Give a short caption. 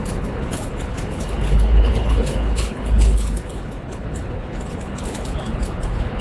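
City street traffic noise: a steady hum of passing vehicles.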